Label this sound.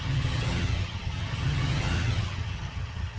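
motorcycle engine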